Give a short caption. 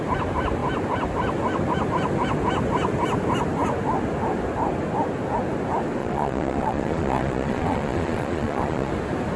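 Ocean waves washing steadily on the beach.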